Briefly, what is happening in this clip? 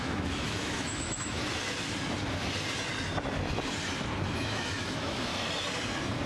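Double-stack intermodal well cars of a fast freight train rolling past close by.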